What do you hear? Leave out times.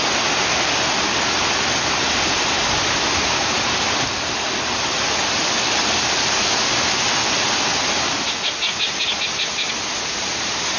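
Steady loud rushing noise, even across high and low pitches.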